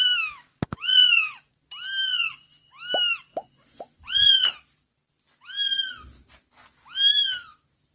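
Young tabby kitten meowing repeatedly: about seven high, thin meows, each rising then falling in pitch, spaced roughly a second apart.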